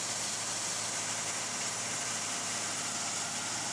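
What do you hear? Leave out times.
Large diesel engine of a Morbark 40/36 whole-tree chipper running steadily, an even, unchanging drone with a strong hiss over it.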